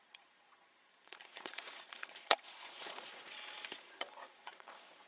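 Handling noise: rustling, shuffling and scattered clicks of fishing gear being picked up to free a snagged line, starting about a second in, with one sharp click near the middle.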